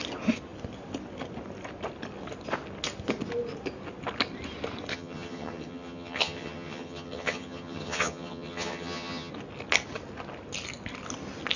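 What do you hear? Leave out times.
Close-miked chewing of momos (dumplings): many short, sharp mouth clicks and smacks as the soft dough and filling are chewed.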